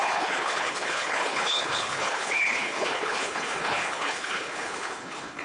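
Congregation clapping and applauding, the applause dying away near the end.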